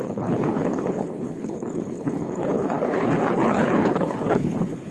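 Steady rushing noise of riding a bicycle along a paved road, with wind on the microphone and the bike's rattle and tyre noise, broken by scattered short clicks.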